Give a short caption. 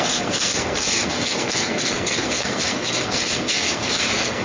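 A brush working varnish into a carved and painted wooden figure.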